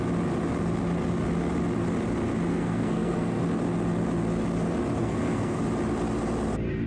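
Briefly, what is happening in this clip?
Ships' horns or whistles sounding one after another.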